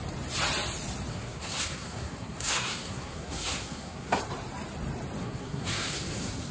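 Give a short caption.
Broom sweeping piled hailstones off a porch.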